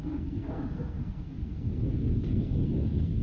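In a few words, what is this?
dog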